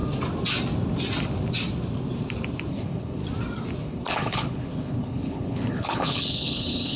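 Scattered light clicks and clinks of small cut pieces of CD being picked up and set down on a table and fabric, a few of them sharper. Near the end a steady high hiss lasts about a second and a half.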